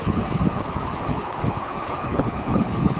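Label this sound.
wind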